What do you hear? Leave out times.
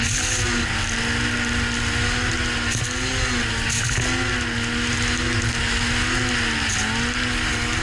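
Ski-Doo 800 two-stroke snowmobile engine running under way.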